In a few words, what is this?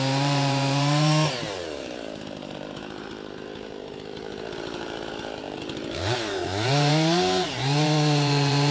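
chainsaw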